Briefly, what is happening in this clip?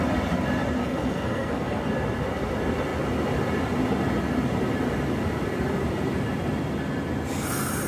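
VIA Rail Siemens Venture passenger coaches rolling past on steel wheels.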